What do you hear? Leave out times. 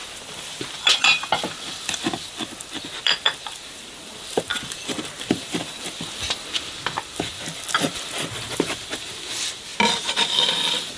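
Kitchen handling sounds.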